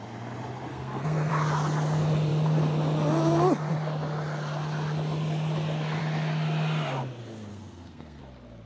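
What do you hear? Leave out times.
A car engine held at high revs as the vehicle ploughs through deep mud.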